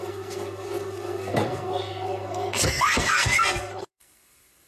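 Bread machine motor humming steadily as it kneads a ball of dough. There is a sharp knock about one and a half seconds in and a cluster of thumps near three seconds, as the dough hits the pan. The sound stops abruptly about four seconds in.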